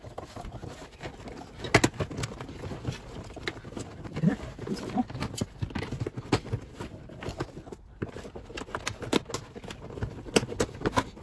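Irregular light clicks, taps and knocks of plastic car interior trim being worked loose by hand and with a flathead screwdriver at the door sill.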